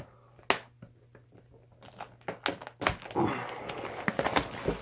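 Plastic shrink wrap and packaging of a trading-card box crinkling and crackling as it is torn open and handled by hand. A few sharp clicks come first, then a denser run of crackling from about two seconds in.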